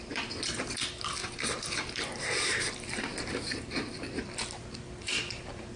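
Close-up chewing of a bite of cornbread waffle dipped in honey butter, with scattered small wet mouth clicks and one louder click near the end.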